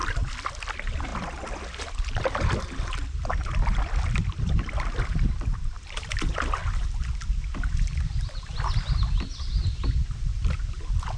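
Kayak paddling: a double-bladed paddle dipping into the river water again and again with irregular splashes, drips and knocks, over a steady low rumble of wind on the microphone.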